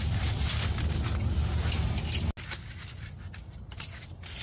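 Metal poles and leg pieces of a folding camp cot clinking and rattling, with fabric rustling, as the frame is fitted into the cot's sleeves. A low rumble under the first half cuts off abruptly about halfway, leaving the clicks over a quieter background.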